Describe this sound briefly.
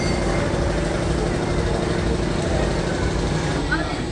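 A children's fairground ride's machinery running with a steady low hum, with people talking in the background.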